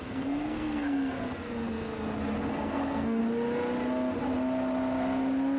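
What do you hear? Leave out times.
Race car engine heard from inside the cabin at racing speed, its note rising under acceleration and falling at each gear change and lift for corners, over and over.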